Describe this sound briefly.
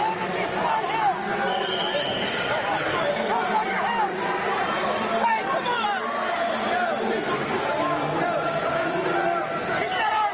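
Many voices of spectators and coaches shouting and talking over one another throughout, with no single clear speaker.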